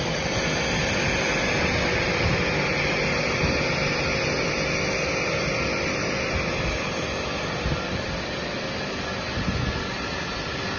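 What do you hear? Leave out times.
A three-layer PE pipe extrusion line running: steady machine noise from its drives, pumps and fans, with a constant low hum.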